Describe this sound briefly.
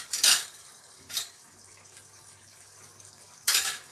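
Metal kitchen utensils and a stainless steel cooking pot clinking and clattering.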